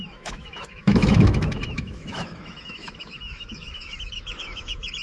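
A boat's outboard motor is pull-started once and turns over for about a second without catching. High bird chirping runs throughout.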